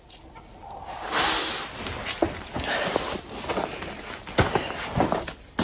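Backyard chickens clucking, with scuffing and a few knocks from movement on the sand.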